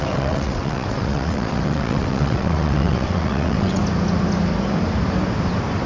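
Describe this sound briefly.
Outdoor ambience: a steady low hum and rumble under an even noise bed.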